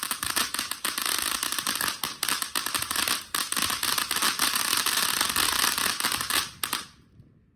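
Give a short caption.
TNT Fireworks 'Crypto' ground fountain firework spraying sparks with a dense, continuous crackle of tiny pops.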